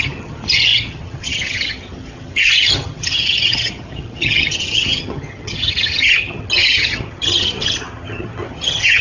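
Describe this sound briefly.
Budgerigar chicks chirping: short, high-pitched calls in quick, overlapping runs with brief pauses between them.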